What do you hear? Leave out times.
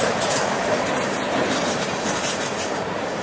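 Freight cars, boxcars and high-sided open-top cars, rolling past close by: a steady rumble and rattle of steel wheels on the rails, with repeated clicks as the wheels cross rail joints.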